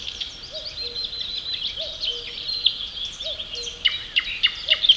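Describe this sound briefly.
A chorus of songbirds singing with many overlapping chirps and trills.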